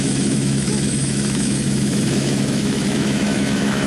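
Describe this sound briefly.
Eurocopter Écureuil single-rotor turbine helicopter running at high power as it lifts off and climbs away: a steady turbine whine and rotor drone.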